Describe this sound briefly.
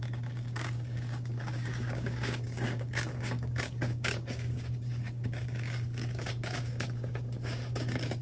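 Scissors cutting paper: a faint, irregular run of snips with the rustle of the paper sheet being turned. A steady low hum runs underneath.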